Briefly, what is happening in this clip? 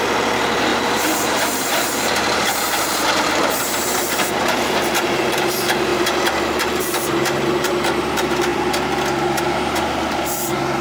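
Heavy diesel engines of a semi truck and a New Holland four-wheel-drive tractor running steadily under load as the tractor tows the stuck truck out of soft dirt by chain.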